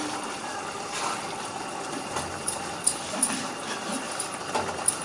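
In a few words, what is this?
simmering curry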